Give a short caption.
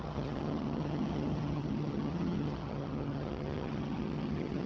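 Whitewater rapids of the Duckabush River at about 600 cfs rushing and churning around a kayak, loud and steady, close to a first-person camera's microphone. Water and air buffet the microphone, giving a heavy low rumble, and splashes now and then add a brief hiss.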